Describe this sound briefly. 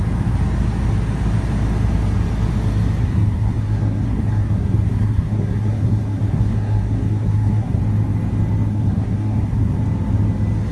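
Steady helicopter noise in flight, heard from inside the cabin.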